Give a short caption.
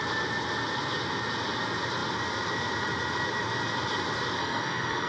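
Steady jet-like roar of fire from a burning derailed tank car.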